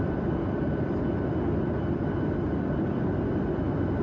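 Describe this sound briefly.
Boeing 737-800 jet noise.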